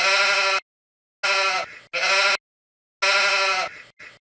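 Sheep bleating repeatedly: about four wavering bleats with short pauses between them, the last one cut short.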